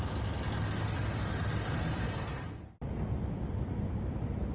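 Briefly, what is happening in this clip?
Steady low machinery hum with a rushing noise, heard from the deck of a crude oil tanker during mooring.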